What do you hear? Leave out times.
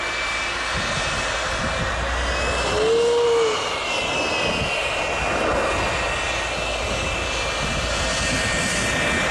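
F-104 Starfighter's General Electric J79 turbojet running at taxi power: a steady rushing jet noise with a high whine drifting slightly in pitch.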